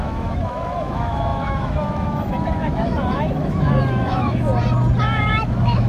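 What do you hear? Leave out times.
Several voices of a crowd of spectators talking and calling out over a continuous low rumble.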